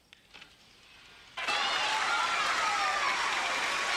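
A few faint clicks, then about one and a half seconds in a crowd suddenly breaks into cheering and applause, with many voices shouting.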